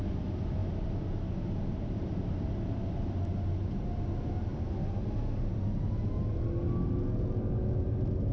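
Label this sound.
jet engine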